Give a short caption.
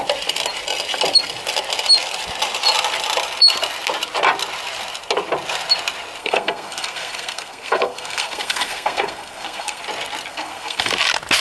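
Side-wind jack stand on a portable sawmill's frame being cranked by hand, its gear and handle making an uneven run of clicks and scrapes.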